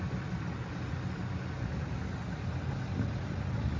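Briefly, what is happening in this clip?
Harvest machinery running. First a diesel engine runs steadily with a low hum.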